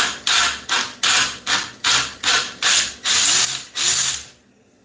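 Cordless drill boring out a stripped bolt hole in a metal engine cover with a thread-repair kit's drill bit, enlarging it for a thread insert. The cutting comes in repeated scraping pulses, about two to three a second, and stops about four seconds in.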